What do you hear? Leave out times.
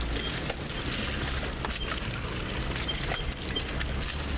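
Vauxhall Frontera Sport 4x4 heard from inside the cabin, its engine running with a steady low drone while it drives over a rough, wet off-road track. The body and contents rattle and knock over the bumps.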